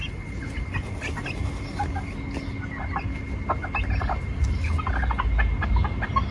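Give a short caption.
A small flock of young hens clucking, in short, scattered calls close by.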